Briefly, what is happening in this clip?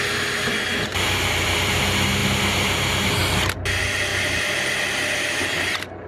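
DeWalt cordless drill running in three long, steady runs with a whine, drilling pilot holes through the roof vent's flange into the van's metal roof.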